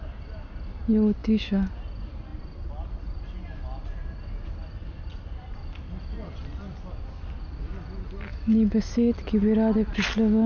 sonopoetic path, maribor - walking poem